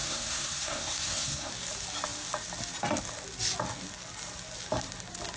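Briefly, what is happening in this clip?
Sliced onions, green chillies and garlic sizzling in oil in a nonstick frying pan, stirred with a wooden spatula that scrapes and knocks against the pan now and then. The turmeric and chilli powder just added is being roasted in the oil.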